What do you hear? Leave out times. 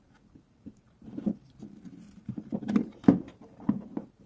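Close handling noise of a circuit board and plastic housing: irregular rustling and scraping with small clicks as wire connectors are pushed into their sockets.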